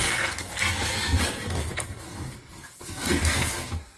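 Plastic toy wardrobe playset being handled: its hinged panels and swing-out doll stand moved and angled, with rubbing, rattling and a few light knocks of plastic.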